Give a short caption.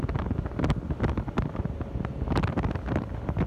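Heavy wind buffeting on the microphone of a moving Yamaha scooter at about 60 to 80 km/h. Under it run the scooter's engine and road noise.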